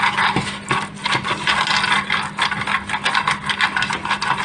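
Silicone pastry brush swept and dabbed over an oiled metal fluted ring cake mould, making quick, irregular scratchy strokes with small clicks as the brush and pan knock.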